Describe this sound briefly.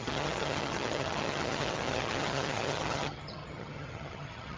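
Sgwd yr Eira waterfall: a steady roar of falling water.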